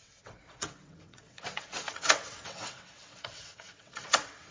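Handling at a door: a paper takeaway bag rustling as it is taken off a metal lever door handle, with several sharp clicks and knocks from the handle and door. The loudest click comes about halfway through, another near the end.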